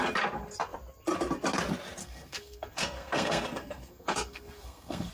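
A metal cooking pot and utensils knocking and scraping: a series of sharp clatters and short scrapes, about seven in all, spread unevenly.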